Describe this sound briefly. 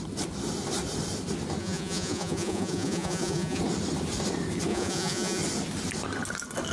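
Thick tomato sauce being stirred briskly in a metal roasting pan, the utensil scraping and clicking against the pan.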